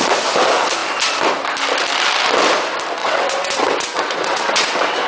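New Year fireworks and firecrackers going off: a dense, irregular run of bangs and pops over a continuous crackle, with one louder bang about two and a half seconds in.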